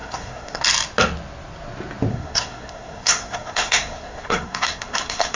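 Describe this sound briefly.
Hands handling 3D-printed plastic parts and driving small screws with a screwdriver: scattered clicks, taps and short scraping bursts.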